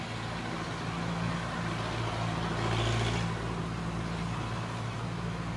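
Street traffic: a motor vehicle passes on the road alongside, its engine hum and tyre noise swelling to a peak about halfway through and then easing off over a steady low engine drone.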